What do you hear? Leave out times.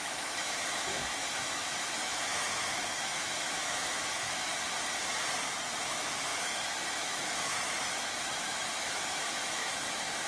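Hair dryer running steadily, a continuous loud rush of blown air, used to dry wet watercolour paint.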